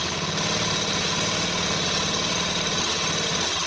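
Domestic straight-stitch sewing machine running at speed, the needle stitching a seam in a fast, even clatter that eases off near the end.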